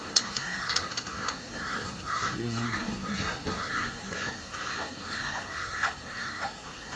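A bird calling over and over in short arched notes, about two a second, with a few sharp clicks near the start.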